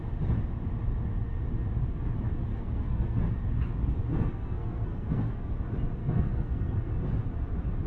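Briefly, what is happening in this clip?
Running noise of an E531-series electric train heard from inside motor car MoHa E531-3007: a steady rumble of wheels on rail with occasional clicks over rail joints.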